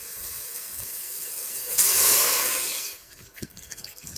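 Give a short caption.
Chopped lemongrass, garlic and galangal knocking lightly into an aluminium cooking pot a few times.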